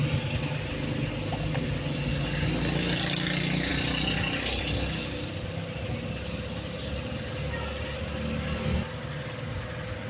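A motor engine running steadily in the background, swelling louder for a moment about three and a half seconds in, with a few small clicks.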